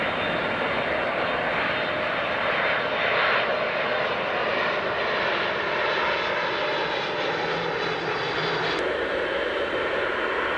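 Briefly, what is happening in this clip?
Jet engines of a Boeing 747-400 freighter at takeoff power as it climbs past, with a whine that falls in pitch.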